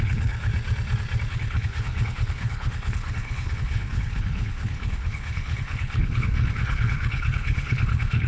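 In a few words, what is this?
motorcycle engine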